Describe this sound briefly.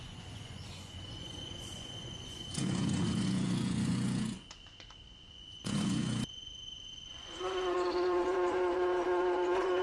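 Insect sounds: a steady, high, cricket-like chirring tone runs through most of it. Over it come buzzing bursts.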